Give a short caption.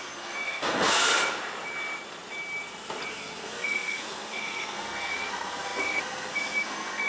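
Propane forklift running.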